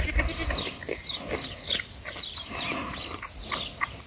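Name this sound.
goat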